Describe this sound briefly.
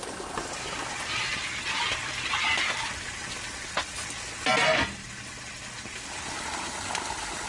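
Water being poured.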